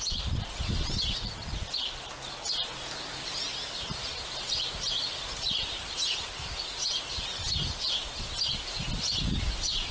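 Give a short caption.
Small birds chirping over and over, with gusts of wind buffeting the microphone.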